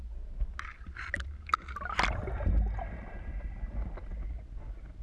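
Water sloshing and splashing around a camera just below the surface: a steady low rumble of moving water, with a few sharp splashes in the first half, the loudest a little past two seconds in.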